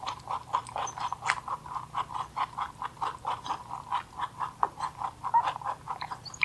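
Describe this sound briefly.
Rabbit chewing cranberries close to a microphone.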